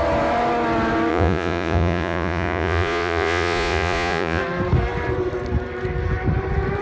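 Superbike racing motorcycles passing at speed, their engines running at high revs with the pitch rising and falling as they go by. The sound is loudest and brightest about three and a half seconds in.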